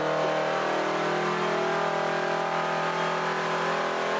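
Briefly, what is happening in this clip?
Kenworth semi truck's diesel engine running steadily at high revs, its pitch held nearly constant.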